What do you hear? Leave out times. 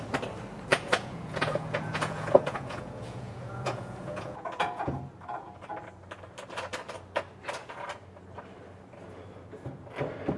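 Small metal clicks and knocks of mounting bolts and hardware being handled and fitted into a rooftop tent's mounting channels, irregular and many.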